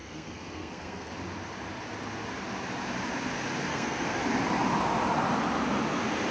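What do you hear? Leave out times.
Motor noise of something passing by.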